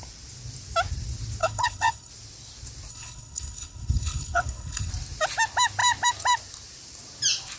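Indian ringneck parakeet calling in short, harsh squawks: a few scattered calls, then a quick run of about seven near the end. A low rumble sits underneath.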